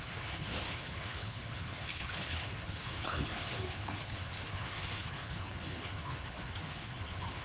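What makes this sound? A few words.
animal chirp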